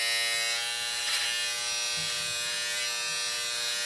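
Vacuum beard trimmer running as it is drawn through a beard: its motor and suction fan give a steady, even whine.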